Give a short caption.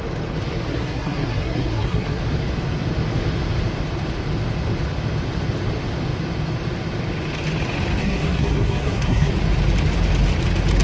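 Automatic tunnel car wash running, heard from inside the car's cabin: a steady rush of water and machinery hum.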